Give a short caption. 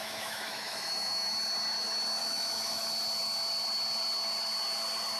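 Hair dryer running steadily, an even rush of air with a high, steady motor whine.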